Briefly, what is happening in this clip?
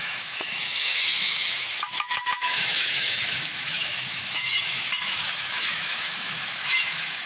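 Food sizzling as it fries in a pan while a spoon or spatula stirs it, with repeated scraping clicks against the pan.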